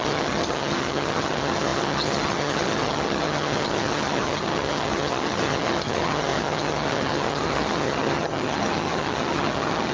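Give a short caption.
Steady rushing noise of a flood-swollen mountain stream, running strong without letup.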